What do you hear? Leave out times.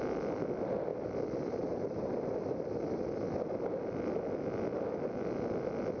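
Steady, unbroken rushing drone of a Raptor 1600 FPV electric model plane in flight, picked up by its onboard GoPro Hero 3: airflow over the airframe mixed with the electric motor and propeller, holding one even level throughout.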